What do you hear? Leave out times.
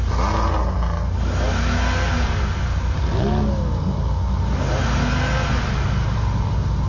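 Car engines running.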